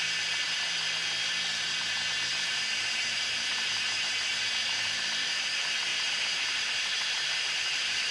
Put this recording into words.
Cicada sounds, Frogs chirping, Zoom H2n MS+XY